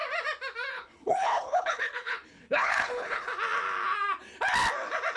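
A man laughing maniacally in loud, wavering runs of "ha ha ha", each run broken by a short hissing breath.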